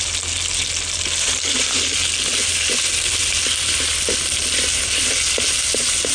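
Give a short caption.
Oil sizzling in a clay pot, frying curry leaves, shallots and garlic.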